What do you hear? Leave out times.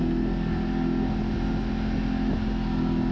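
Kawasaki Teryx KRX 1000 side-by-side's parallel-twin engine running steadily as it drives a dirt trail, heard from inside the open cab over a low rumble.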